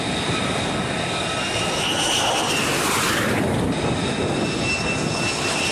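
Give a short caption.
F-35C fighter jet engines (single F135 turbofans) running: a steady high whine over the rush of jet exhaust.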